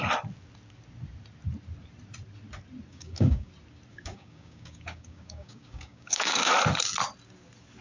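A fabric lanyard being hand-sewn with a needle and thread: soft scratchy rustles and small clicks. There is a light knock about three seconds in, and a louder scratchy rustle of under a second about six seconds in.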